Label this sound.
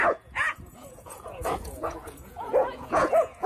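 dog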